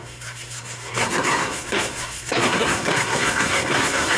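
Wire whisk scraping and stirring around a pan through a thick butter-and-flour roux, working out the lumps. Quick repeated scraping strokes start about a second in, with a couple of sharper knocks against the pan near the middle.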